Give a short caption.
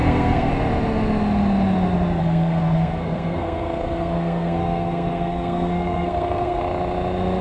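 BMW K1600GT's inline-six engine on the track, heard from on board.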